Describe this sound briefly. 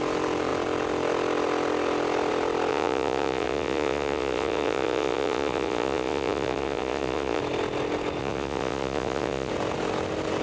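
Racing kart engine running at high revs under racing load, its buzzing note wavering with throttle through the corners.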